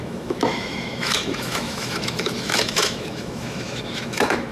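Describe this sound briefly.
Small plastic condiment cups with lids and their cardboard box being handled: light rustling with a handful of sharp plastic clicks.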